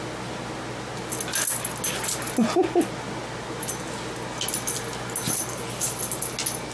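Siberian husky giving three quick short whines, about three seconds in. Light sharp clicks of claws on a tile floor follow through the second half as the dog moves about with its toy.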